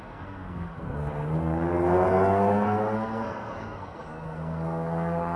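Motor vehicle engines accelerating, their pitch climbing. The sound swells to its loudest about two seconds in, then eases, with a steadier engine hum in the last second or so.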